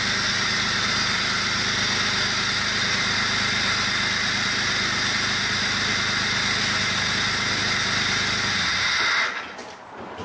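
A 2004 Jeep Grand Cherokee's 4.0-litre six-cylinder engine idling steadily, with a constant hiss over it. About eight and a half seconds in it is switched off, and the sound dies away quickly.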